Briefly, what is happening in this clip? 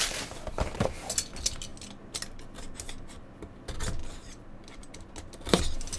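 Plastic shrink wrap being slit and torn off a trading-card box, with several bursts of tearing and crinkling and small clicks and knocks as the box is handled and opened. The longest tearing burst comes a little past the two-thirds mark.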